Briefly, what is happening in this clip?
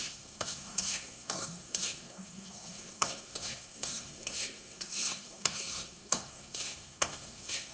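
Diced vegetables stir-frying in hot oil in a wok: a steady sizzle.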